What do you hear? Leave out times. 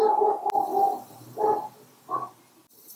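Dogs calling.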